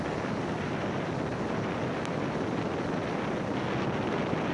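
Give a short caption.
Steady wind and road noise from a car driving over wet cobblestones, picked up by a camera microphone mounted on the car's roof.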